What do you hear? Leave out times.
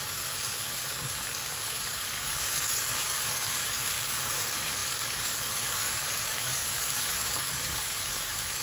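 Sliced courgette frying in onion-tomato masala in a frying pan.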